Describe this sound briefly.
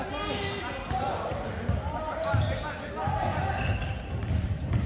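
Basketball bouncing on a hardwood gym floor in repeated thuds, amid the steady chatter of players and spectators in a large hall.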